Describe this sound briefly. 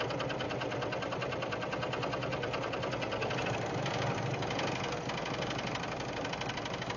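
Husqvarna Huskylock 936 serger sewing a tri-cover stitch.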